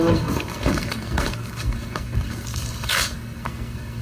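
Paper envelope being handled and torn open: scattered paper rustles and clicks, with a short tearing rip about three seconds in.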